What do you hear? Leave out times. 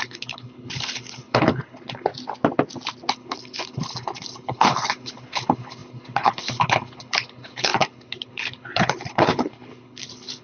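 Hands handling foil-wrapped trading-card packs and cardboard card boxes.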